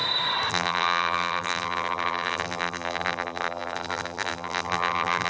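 A referee's whistle blast of about a second and a half at the start, over the steady din of a busy gym hall: voices and balls thudding on the hardwood floor.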